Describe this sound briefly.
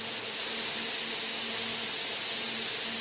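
Rows of yarn winding machines running, with swifts and bobbins spinning.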